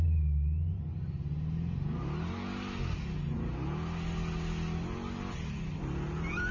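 Supercharged 572 big-block V8 running loud, its pitch sweeping up and down in several revs. A wavering high whine comes in near the end.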